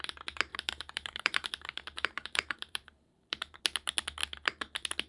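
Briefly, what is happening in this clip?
Continuous fast typing on a mechanical keyboard fitted with SW X Gateron Deepping 4.0mm switches: a rapid patter of keystroke clacks, broken by a few brief pauses.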